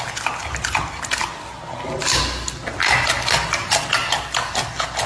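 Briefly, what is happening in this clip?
Giant panda chewing a raw carrot: crisp, wet crunches in quick bouts.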